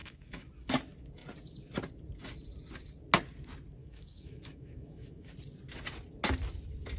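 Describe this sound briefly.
Small birds chirping on and off, with scattered sharp clicks and knocks and a low rustle of soil being worked by hand in a raised bed.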